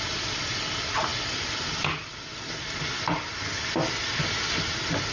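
Ground beef and onions sizzling steadily in a stainless steel sauté pan. From about one and a half seconds in come a few sharp knocks, the first the loudest, as the meat is stirred with a wooden spoon.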